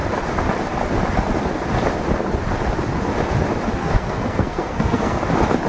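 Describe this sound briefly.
Pulk sled sliding over snow as it is hauled on rigid pull poles, with wind buffeting the microphone: a steady rough noise.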